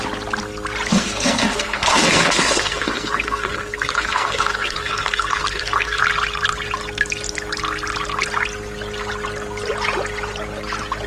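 Water gushing in a washing machine about two seconds in, then trickling and dribbling on, over a steady low hum.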